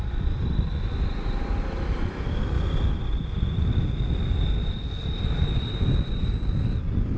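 Motorcycle riding along at speed, with wind buffeting the microphone in a heavy low rumble and a thin high whine that holds steady until near the end.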